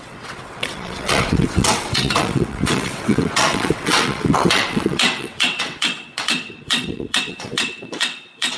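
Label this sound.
hammer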